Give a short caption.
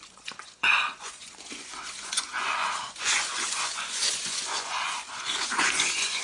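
Close-up noisy eating: a man biting, chewing and sucking at a braised pork knuckle, breathing heavily between mouthfuls in short irregular bursts.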